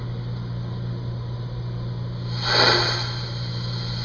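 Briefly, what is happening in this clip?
A steady low hum.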